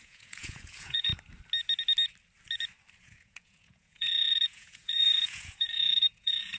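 Handheld metal-detecting pinpointer probing loose soil in a dug hole and sounding its alert: a few quick stuttering beeps, then from about halfway through, longer high beeps repeating in a steady pattern, the sign of metal close to its tip. Soft scraping and knocks of the probe against the earth sit under the beeps.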